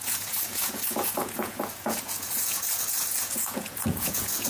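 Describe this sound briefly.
Baby rabbits munching watermelon rind held out to them by hand: crisp crunching in quick runs of small clicks, starting and stopping again and again.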